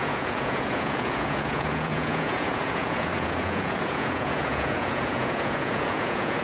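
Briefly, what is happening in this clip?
Heavy rain falling steadily in a dense, even hiss that holds the same level throughout.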